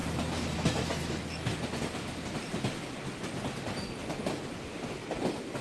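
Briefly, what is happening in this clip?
Small kiddie ride train running along its rail track, wheels clicking steadily over the track.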